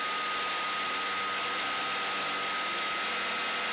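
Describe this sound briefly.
Electric motor and spinning propeller of an RC motor glider under power, picked up loud by the onboard camera's microphone: a steady high whine over a rush of air noise.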